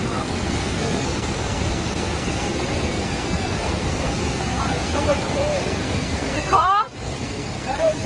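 Steady roar of Burney Falls, a large waterfall, heard close by at the pool's edge as an even, dense rush of water noise. The roar drops out briefly about three quarters of the way through.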